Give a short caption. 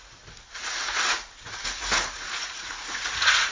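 Crinkling and rustling of a large foil number balloon being grabbed, dropped and lifted by a toddler's hands, in several separate bursts.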